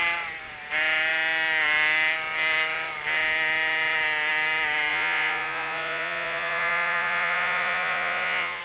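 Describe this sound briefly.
Twin McCulloch 5.3 cubic-inch two-stroke converted chainsaw engines on a vintage rear-engine racing kart, run flat out on the track.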